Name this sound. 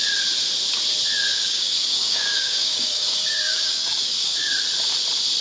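insects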